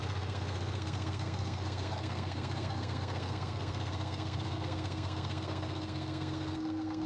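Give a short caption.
Three-layer rotary dishwasher-tablet press running at high speed: a steady mechanical drone with a constant mid-pitched tone.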